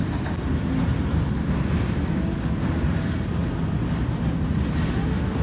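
Freight train of open-top goods wagons passing, making a steady, loud running noise of wheels on track.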